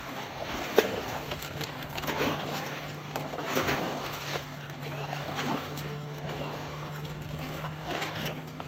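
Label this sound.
water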